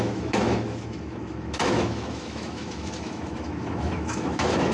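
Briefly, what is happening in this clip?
A handful of sharp knocks as the concrete lift bucket is tipped and emptied into a trolley.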